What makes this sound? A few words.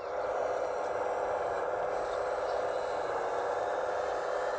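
RC excavator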